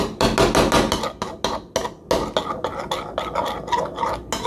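Spoon stirring a thick gochujang glaze in a bowl, clinking and scraping against the bowl's sides. The taps come in a quick run at first, then more sparsely.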